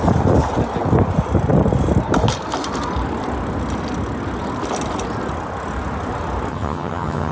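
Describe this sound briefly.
A mountain bike being ridden over city pavement: tyres rumbling steadily.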